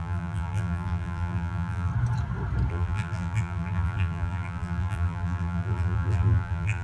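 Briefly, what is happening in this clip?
A cat eating peeled shrimp off a plate.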